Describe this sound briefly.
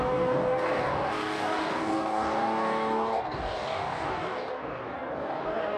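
Historic racing cars' engines passing at full throttle, several at once, the pitch climbing repeatedly and dropping at each gear change.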